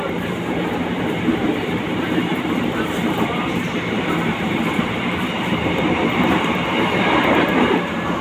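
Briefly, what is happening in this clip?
Electric commuter train running, heard from inside the carriage: a steady rumble of wheels on rail under a constant low hum.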